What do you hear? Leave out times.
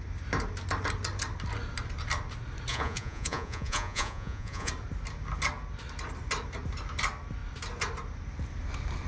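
Truck engine running steadily.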